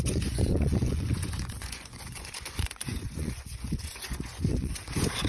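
Wind buffeting the microphone in uneven gusts, a low rumble that is loudest in the first two seconds and keeps surging.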